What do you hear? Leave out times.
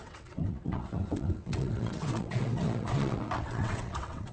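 Irregular knocks, bumps and rustling of a worker handling material and moving about in a cramped attic space around sheet-metal and flex ductwork.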